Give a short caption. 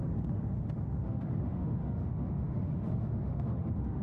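Cabin noise of an Airbus A350-900 taking off and climbing out, heard from a window seat over the wing: the steady roar of its Rolls-Royce Trent XWB engines and the rush of air.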